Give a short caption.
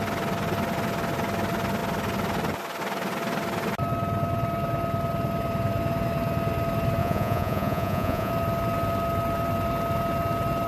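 Helicopter in flight, heard from inside its cabin with the door open: a steady loud rush of turbine and rotor with a constant high whine.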